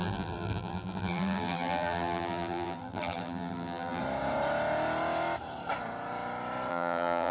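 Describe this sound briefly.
Supercharged Ford SVT Lightning V8 pickup and a rival car launching in a drag race, their engines revving up through several gear changes.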